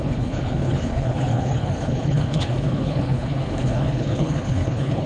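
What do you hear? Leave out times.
Steady low engine rumble with a few faint clicks over it.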